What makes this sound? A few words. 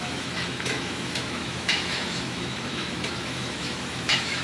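masher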